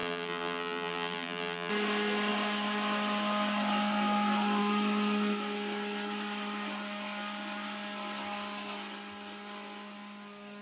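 Electric kitchen mixer grinder with a steel jar running continuously at high speed: a loud, steady motor hum and whine. It gets a little quieter about halfway through, and its pitch falls as it winds down at the end.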